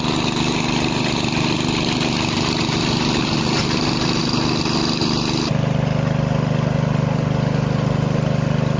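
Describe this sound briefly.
Small single-cylinder petrol engine of a portable water pump running steadily at constant speed, pumping water out of a muddy pond.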